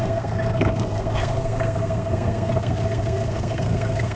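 Small outboard motor idling with a steady low hum and a constant whine above it, with a few faint clicks.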